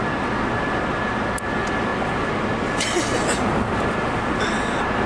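Steady road and engine noise heard from inside a moving minivan's cabin: an even low rumble with a faint steady whine above it.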